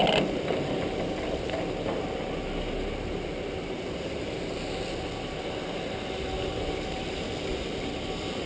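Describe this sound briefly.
Chairlift ride: a steady rushing noise of the moving chair.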